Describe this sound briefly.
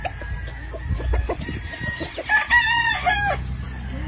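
Rooster crowing.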